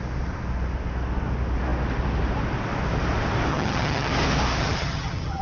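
Sea surf washing ashore, with wind buffeting the microphone in a steady low rumble; the surf swells louder a little after the middle.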